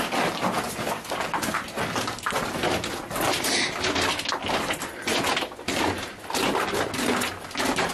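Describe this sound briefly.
Footsteps crunching and scuffing on a rough rock tunnel floor, close and irregular, with clothing and backpack rustling.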